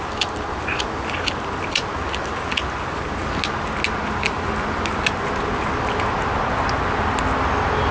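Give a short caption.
A cat chewing a woodland jumping mouse.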